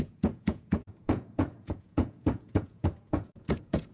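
Wooden pestle pounding red chilies and garlic in a wooden mortar: steady, even thuds at about three to four strokes a second.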